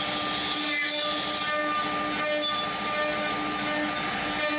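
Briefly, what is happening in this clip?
Two-head CNC router engraving a wooden board, with the whine of both spindles and their cutters running steadily and shorter machine tones coming and going as the heads move.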